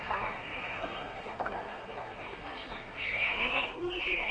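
Outdoor nature ambience: small birds chirping over a steady hiss, the chirps louder and busier about two and a half seconds in.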